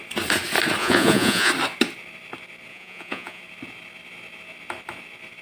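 Ground coffee tipped from a scoop into a paper filter in a drip coffee maker's basket: about a second and a half of rustling and pouring with several sharp taps of the scoop, then a few faint ticks.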